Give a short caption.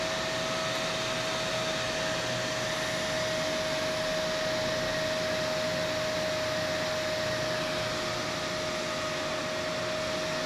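Cooling fan on a Peltier module's heatsink running steadily, a whirr of moving air with a steady mid-pitched hum on top.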